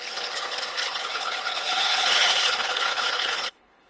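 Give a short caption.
Electric drill press running and drilling steel angle iron: a steady motor whine with cutting noise, in two long spells.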